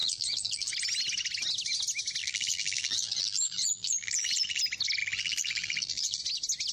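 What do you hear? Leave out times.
Bird-lure (pikat) recording of many small songbirds chirping and trilling loudly without pause, a dense mixed chorus meant to draw in wild birds.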